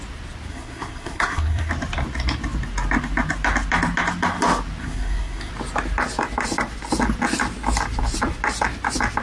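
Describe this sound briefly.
Screwdriver turning a small screw into a carbon-fibre speargun barrel to fix the reel's mounting piece: two sharp clicks early.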